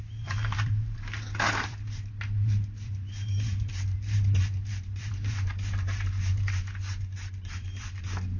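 Fine 4,000-grit sandpaper rubbed by hand over an oxidized plastic headlight lens, in quick, irregular scraping strokes, as a step in restoring the lens. A steady low hum runs underneath.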